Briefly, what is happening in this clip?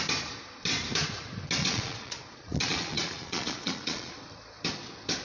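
Fireworks display going off.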